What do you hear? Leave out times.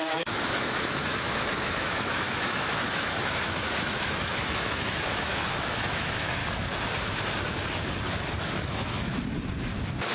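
Steady rushing of wind on the microphone while riding electric fat-tyre bikes through snow, with the wide tyres churning the snow.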